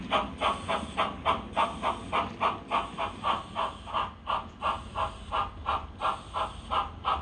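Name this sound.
model locomotive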